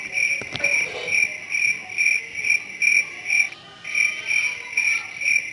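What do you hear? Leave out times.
Cricket chirping.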